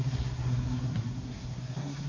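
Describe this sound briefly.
A motor running steadily.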